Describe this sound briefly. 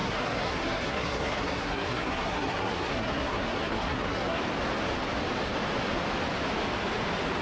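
Rushing water: a steady, even rush with no breaks or rhythm.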